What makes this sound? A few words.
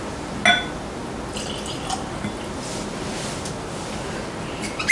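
bottle cork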